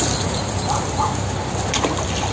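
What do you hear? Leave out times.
Steady low outdoor rumble of river and wind, with faint scattered bird chirps.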